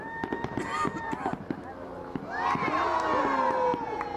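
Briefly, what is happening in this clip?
Aerial fireworks going off in a run of bangs and crackles, with many people's voices rising and falling throughout.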